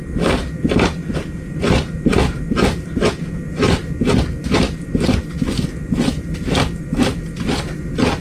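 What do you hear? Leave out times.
Two-handled fleshing knife pushed in repeated strokes down a beaver pelt on a fleshing beam, scraping fat and meat off the hide.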